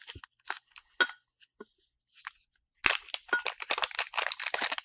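Clear plastic zip bag being handled and opened: scattered light crackles, then dense crinkling from about three seconds in.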